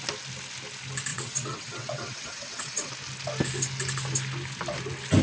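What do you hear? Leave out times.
Shrimp frying in melted butter in a pan.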